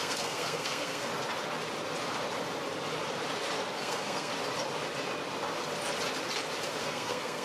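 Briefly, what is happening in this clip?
Demolition excavator running steadily under load as its hydraulic crusher jaws break up concrete.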